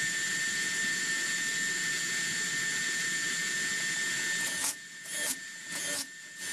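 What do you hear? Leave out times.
Cordless power tool running with a steady high whine.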